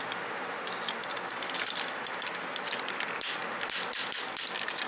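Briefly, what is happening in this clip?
Hard plastic parts of a Robots in Disguise Optimus Prime transforming toy clicking, knocking and rattling in scattered bursts as they are handled and folded, over a steady hiss.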